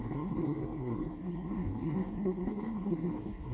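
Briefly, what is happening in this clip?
Train running along the track, heard from on board: a steady rumble with a few light clicks.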